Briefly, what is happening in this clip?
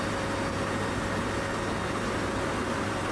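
Steady drone of a Lockheed C-130 Hercules's four turboprop engines and propellers, heard inside the cargo hold, with a steady whine held over it.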